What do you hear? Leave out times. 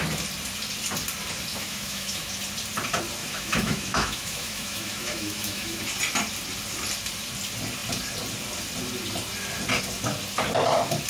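Food frying in a pot on the stove with a steady sizzle, broken by scattered clinks and knocks of pots, dishes and utensils being handled.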